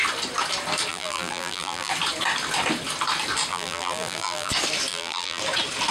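Greyhound puppies lapping from a plastic tub: a busy run of irregular wet clicks and splashes.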